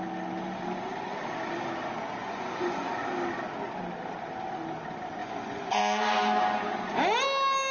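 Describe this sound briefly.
A fire engine idling.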